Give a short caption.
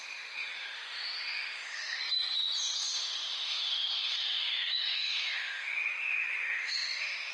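A chorus of many birds chirping and twittering at once, short calls overlapping without a break over a faint steady hiss.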